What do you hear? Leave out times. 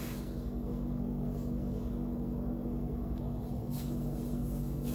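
A steady low hum, with faint soft rubbing and pressing sounds of hands working pie-crust dough into a ball on a tile countertop.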